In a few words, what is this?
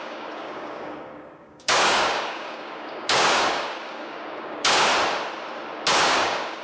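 pistol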